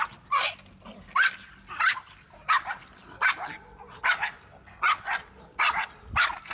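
Pekingese dogs barking sharply and repeatedly, about two barks a second with uneven spacing, while they squabble over a piece of bread.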